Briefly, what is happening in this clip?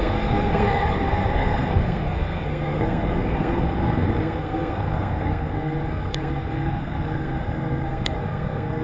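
Arctic Cat ZR4000RR snowmobile heard from on board while riding: steady engine and track noise that gradually gets quieter.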